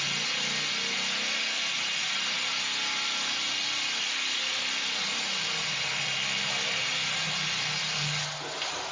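Corded electric drill running steadily under load while drilling, then winding down about a second before the end.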